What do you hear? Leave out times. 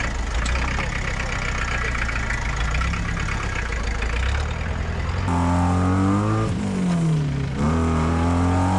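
Off-road jeep engine running steadily under load.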